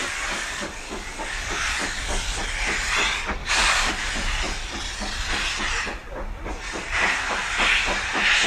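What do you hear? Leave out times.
Steam locomotive, the LMS Coronation Class Pacific No. 6233 'Duchess of Sutherland', working its train away with its cylinder drain cocks open. A loud steam hiss runs over fast, regular exhaust beats.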